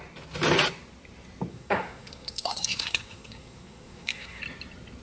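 Milk being poured from a plastic jug into a cup: a few short splashes and a trickle of drips.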